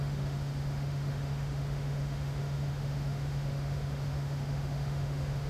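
Steady cockpit noise of a Bombardier Challenger 350 business jet in flight: an even rush of air and engine noise with a strong, unchanging low hum.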